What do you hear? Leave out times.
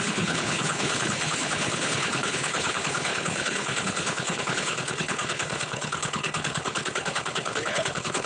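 Intercooled turbo diesel motorcycle engine running under way, a rapid even knocking of firing strokes mixed with wind rush.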